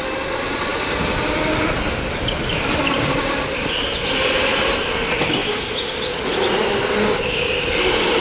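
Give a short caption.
Go-kart engines running in a race, their pitch rising and falling over and over as they speed up and ease off, several engines overlapping at times.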